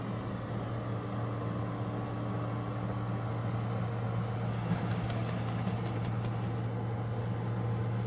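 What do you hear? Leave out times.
Steady low machine hum, unchanging throughout.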